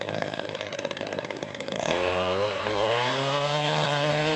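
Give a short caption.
Gas trimmer fitted with a heavy saw blade, its engine revving up and down over and over as the blade cuts into privet and wisteria brush.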